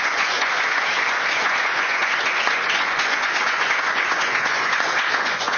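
Audience applauding: steady, dense clapping that thins out near the end.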